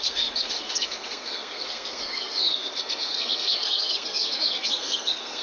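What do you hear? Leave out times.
Birds chirping.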